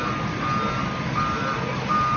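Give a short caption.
A vehicle's back-up alarm beeping steadily at one pitch, evenly spaced, over the low hum of heavy machinery running.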